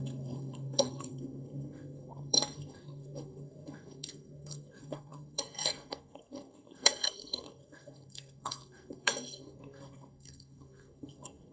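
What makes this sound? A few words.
cutlery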